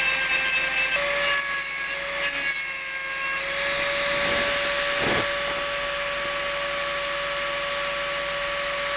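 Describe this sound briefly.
Handheld engraving drill with a large diamond ball burr wet-grinding into a crystal vase in repeated short strokes: a steady motor whine with a hissing grind each time the burr bites the glass.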